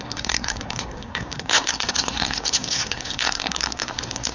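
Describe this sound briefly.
Foil wrapper of a Magic: The Gathering collector booster pack being torn open and crinkled by hand, with many irregular sharp crackles.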